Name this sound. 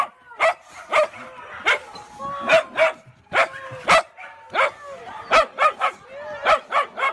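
dog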